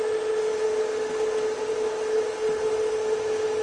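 Cooling fan of a Vacon CX series industrial variable frequency drive running steadily after power-up, an even whir with a constant hum tone through it.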